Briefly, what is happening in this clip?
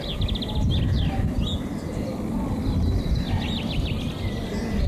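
Small birds chirping.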